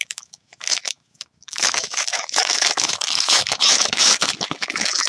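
Crinkly trading-card packaging, likely a pack wrapper, being handled and torn, crackling almost throughout with a short pause about half a second in.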